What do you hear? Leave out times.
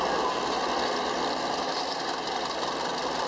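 Northwest Model 6 cable shovel with mechanical controls working a dig cycle: its diesel engine running under load with a dense, steady mechanical din from the machinery as the dipper digs, lifts loaded and is lowered again.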